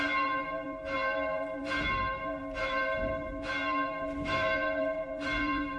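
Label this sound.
church bell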